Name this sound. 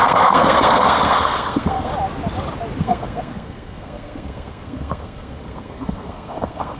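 horse splashing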